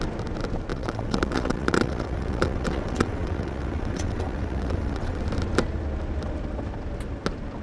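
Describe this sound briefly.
Car driving on a rough dirt track, heard from inside the cabin: a steady low engine and road rumble with irregular sharp knocks and rattles as the car jolts over bumps.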